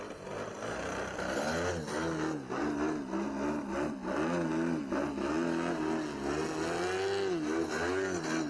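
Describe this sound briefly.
DA-120 twin-cylinder gas two-stroke engine on a large RC aerobatic plane in flight. It grows from faint to loud as the plane comes in, its pitch rising and falling with the throttle through the manoeuvres.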